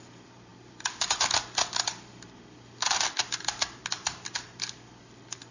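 Plastic layers of a circle crystal pyraminx twisty puzzle clicking as they are turned by hand: a quick run of clicks about half a second in, a longer run about two and a half seconds in, and a couple of single clicks near the end.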